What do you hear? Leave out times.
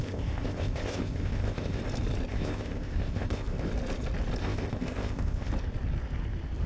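Riding noise from a Specialized Stumpjumper mountain bike: wind buffeting the microphone as a deep, steady rumble, with frequent rattles and knocks from the bike throughout.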